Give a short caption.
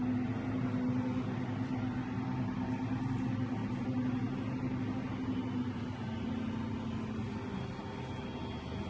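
An engine running steadily at a constant pitch, a continuous drone that swells and eases a little in loudness.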